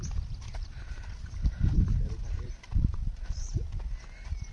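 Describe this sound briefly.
Wind buffeting a phone microphone: a low rumble that rises and falls in gusts, with a few sharp clicks.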